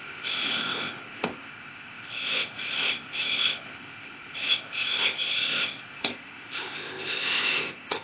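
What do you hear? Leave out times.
Wood lathe running with a steady whine while a flat chisel cuts into the spinning wooden spindle in many short, repeated scraping strokes that shave off curls of wood.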